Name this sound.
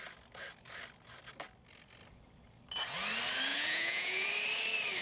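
ducted fan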